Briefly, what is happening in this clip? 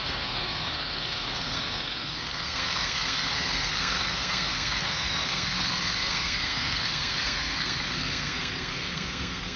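N scale Shinkansen 100 series model train running along elevated track: a steady hissing running noise of wheels and motor that swells and eases as the train passes.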